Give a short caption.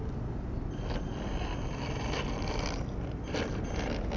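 Electric motor and gearbox of a Tamiya CR-01 RC rock crawler whining in short stretches as it is driven, starting and stopping with the throttle.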